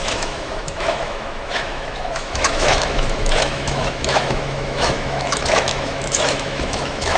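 A powered exoskeleton walking on a stone floor with forearm crutches: irregular clicks and taps of crutch tips and feet, about one or two a second, echoing in a large hall. A low steady mechanical hum joins about three seconds in.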